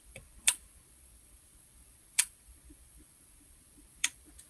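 Three-way lamp switch clicked by hand three times, about two seconds apart, stepping the lamp through its brightness settings, with a few fainter ticks of the fingers on the switch between.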